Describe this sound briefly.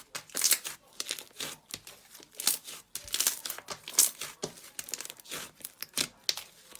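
Slime being squeezed, poked and pressed by fingers, giving sharp sticky pops and clicks at irregular intervals.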